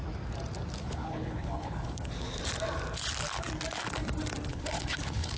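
Wrapper of a Topps Finest baseball card pack being torn open and crinkled, with the cards being handled, in a few crackling rustles about two and a half to three and a half seconds in.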